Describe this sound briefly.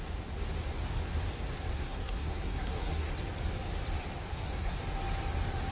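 Insects chirping steadily in a high, shimmering band, over a constant low rumble.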